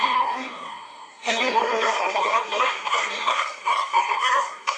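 A one-year-old baby's hearty belly laugh: rapid high-pitched bursts of laughter, tailing off about half a second in, then breaking out again in a fast run of laughs from about two seconds.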